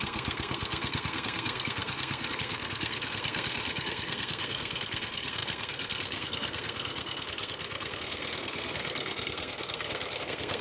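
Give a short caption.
Single-cylinder diesel engine of a two-wheel walking tractor (power tiller) running steadily with a rapid, even chugging as it pulls cage wheels and a rotary tiller through a flooded rice paddy.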